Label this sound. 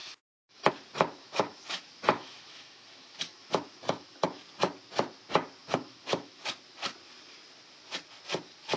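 knife chopping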